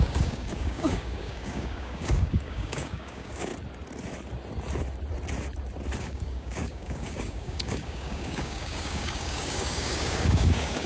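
Footsteps crunching through snow, with wind rumbling on the phone's microphone throughout and a louder low thump near the end.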